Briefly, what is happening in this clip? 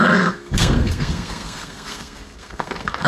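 Miniature Australian cattle dog puppies growling in short, repeated play growls as they wrestle, in three bouts with pauses between.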